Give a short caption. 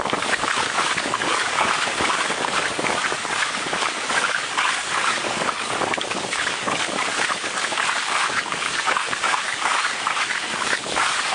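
Sea waves washing and splashing over rocks at the shoreline: a steady, crackling rush of surf.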